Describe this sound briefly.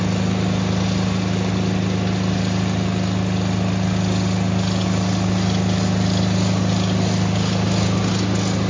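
Hong Kong double-decker electric tram running along its tracks, heard from on board: a steady low hum of the traction motors with wheel and track noise.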